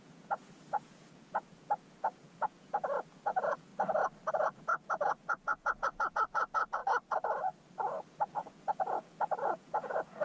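An animal calling in a long series of short, sharp notes. They come singly at first, speed up into a rapid run around the middle, then slow and space out again.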